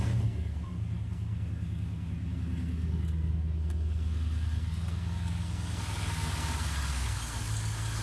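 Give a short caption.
6.0-litre LQ4 V8 in an LS-swapped Chevy K30 fires up and runs at a steady idle.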